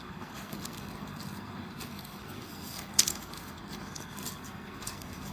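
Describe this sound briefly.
Folded paper units of a 3D origami model rustling and ticking faintly as fingers press and shift them.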